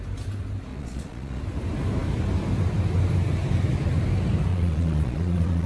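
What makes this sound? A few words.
aircraft hum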